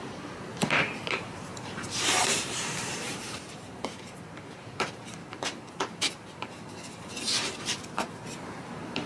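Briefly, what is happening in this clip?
White chocolate bar being cut into squares with a knife on a wooden cutting board: a dozen or so sharp snaps and knocks as pieces break off and the blade meets the board, with a couple of short scraping sounds between them.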